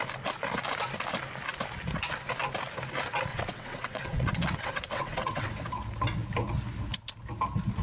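A horse's hoofbeats and the rattle of a horse-drawn wagonette and its harness on a dirt track, full of irregular knocks and clicks. It briefly drops out about three quarters through, and near the end a short high squeak repeats about twice a second.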